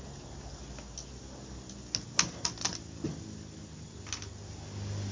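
A handful of sharp, irregular clicks, bunched together about two to three seconds in, over a low steady background hum.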